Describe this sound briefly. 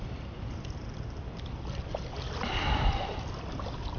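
A hooked common carp thrashing and splashing in shallow water under steady wind rumble on the microphone.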